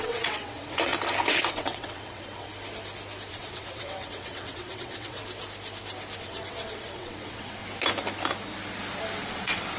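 Small bristle brush scrubbed quickly back and forth over a tiny chip in a palm, cleaning paste off its solder balls, in rapid, even strokes for about four seconds. A few sharp taps come before and after the scrubbing.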